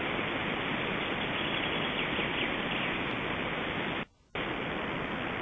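Steady hiss from a nest webcam's microphone picking up the forest background. The sound cuts out for a moment about two-thirds of the way through, then resumes unchanged.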